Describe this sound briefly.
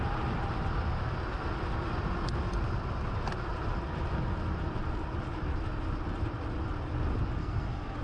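Steady wind rush and road noise from a vehicle-mounted action camera moving along a paved road.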